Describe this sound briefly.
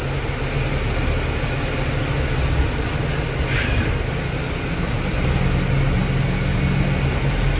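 Double-decker bus heard from the upper deck while driving: a steady low engine and road rumble, with faint voices in the background.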